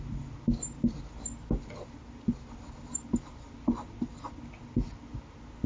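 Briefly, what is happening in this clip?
Dry-erase marker writing on a small whiteboard.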